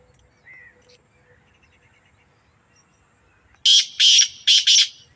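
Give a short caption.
Male black francolin calling.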